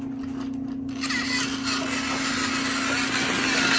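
Battery-powered toy Percy engine running on plastic track, its small electric motor humming steadily. From about a second in, a louder whirring with squeaky grinding sets in as it pushes into the wagon and toy cars.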